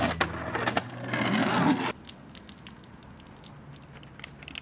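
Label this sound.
skateboard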